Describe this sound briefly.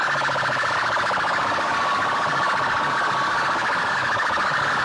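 A siren-like alarm sound blasted without a break at full volume through banks of horn loudspeakers, harsh and packed into a narrow band of mid pitches, with a steady whistling tone coming and going on top.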